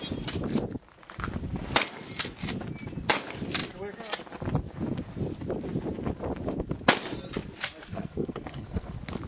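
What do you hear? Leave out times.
Gunshots on a 3-gun match stage.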